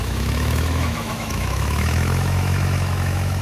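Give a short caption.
Diesel tractor engines of a stuck John Deere 5050 E and a New Holland 3630 pulling it, working hard in deep mud.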